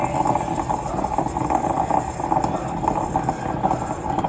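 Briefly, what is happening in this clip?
Ariete electric moka pot brewing, with coffee pushing up into the upper chamber as a steady, irregular bubbling and sputtering of rapid small pops.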